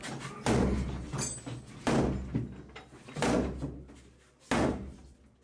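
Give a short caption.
Sledgehammer striking a crowbar wedged into a door frame to force the door open: a series of about seven heavy metal blows, roughly evenly spaced, each ringing on briefly.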